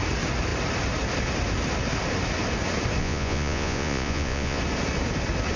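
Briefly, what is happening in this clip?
Honda VTR250 250cc V-twin motorcycle cruising steadily at about 108 km/h on an expressway: a loud, steady rush of wind and road noise, heaviest in the lows, with the engine's hum underneath.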